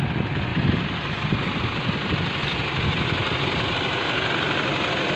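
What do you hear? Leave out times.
Steady road and wind noise of a moving car, with low rumbles of wind on the microphone now and then.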